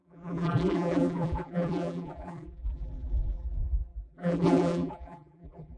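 The MGM logo's lion roar: two roars in quick succession, a quieter low growl, then a third roar about four seconds in that fades away.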